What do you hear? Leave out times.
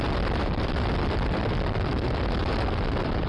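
Loud rushing wind and road noise of a moving car, heard through its open side window, with the engine running underneath.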